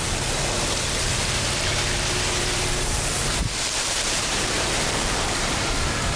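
Wind buffeting the microphone: a heavy low rumble under a broad rushing noise, dipping briefly near the middle.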